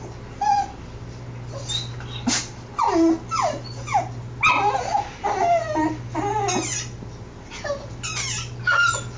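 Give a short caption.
A desert rain frog's shrill squeaks played from a TV, answered by a dog whining and yipping at it.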